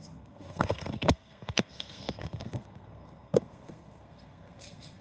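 Small plastic toys being handled and knocked together: scattered clicks and knocks, a cluster about a second in and a sharp single knock about three and a half seconds in.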